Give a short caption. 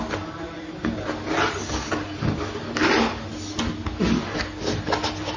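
A cardboard game box being handled and opened: faint scattered taps, knocks and rubbing of cardboard as it is turned over and the lid is worked loose.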